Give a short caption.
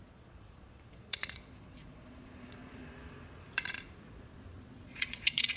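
Rubber paint aerosol can's metal mixing ball clattering inside as the can is tipped and turned in hand.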